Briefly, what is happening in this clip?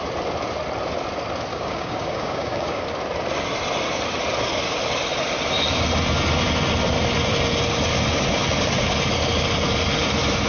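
Steam-powered sawmill machinery running: the drive belts and cast pulleys turn with a steady mechanical rumble and clatter.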